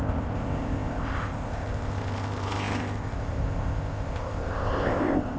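Motorcycle engine running steadily at cruising speed, heard from the rider's action camera, with wind rushing over the microphone.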